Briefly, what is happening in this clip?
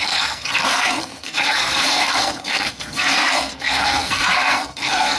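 Hand milking a cow.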